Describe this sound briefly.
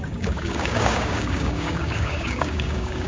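Lake water sloshing and splashing around people wading waist-deep.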